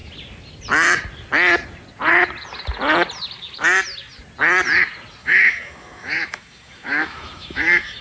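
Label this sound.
duck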